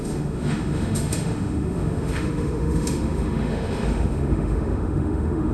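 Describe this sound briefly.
Steady low rumble of room tone with a few faint, short clicks scattered through it.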